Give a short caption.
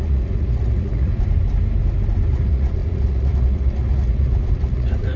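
Steady low rumble of a running combine harvester heard from inside its cab, with a steady hum over it.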